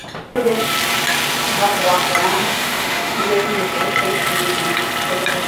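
Plantain slices frying in oil in a cast-iron skillet: a steady sizzle with scattered pops, starting about half a second in.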